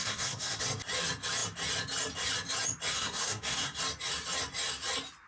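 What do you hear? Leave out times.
Hand hacksaw cutting a metal bracket plate clamped in a vise, in quick, even back-and-forth strokes.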